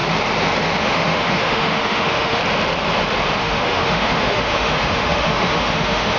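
Heavy diesel equipment idling: a steady low engine hum under a continuous hiss.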